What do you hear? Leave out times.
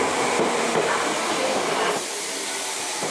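Tokyo Metro 05N series electric train rolling past, wheel and track noise throughout.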